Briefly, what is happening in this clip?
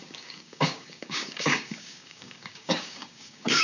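Short, sharp coughs, about five of them.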